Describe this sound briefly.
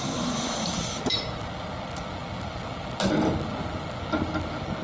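Festo Modular Production System stations running under compressed air: pneumatic cylinders and valves clack at irregular intervals.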